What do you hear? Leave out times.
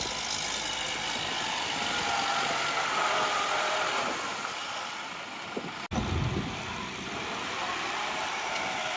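Diesel farm tractor engines running steadily under load as they pull disc plows through flooded paddy mud, the engine pitch drifting up and down.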